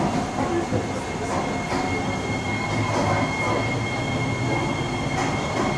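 Interior of a Kawasaki-CRRC Sifang C151C metro car running into a station: steady running noise with a few light clicks, and a thin, steady high-pitched squeal that sets in about two seconds in.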